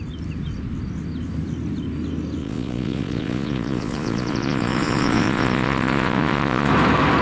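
A car approaching along an asphalt road, its engine and tyre noise growing steadily louder until it draws level near the end.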